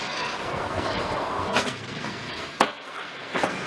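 Skateboard wheels rolling on a concrete floor with a steady rumble, broken by three sharp clacks of the board on the ground about two, three and three and a half seconds in.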